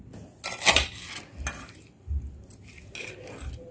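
Light clinks and scrapes of stainless steel kitchen utensils, a spoon, a bowl and a mixer-grinder jar being handled, in several short scattered touches.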